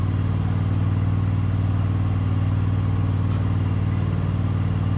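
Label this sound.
lawn mower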